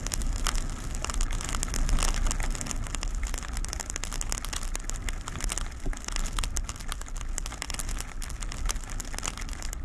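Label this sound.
skis on snow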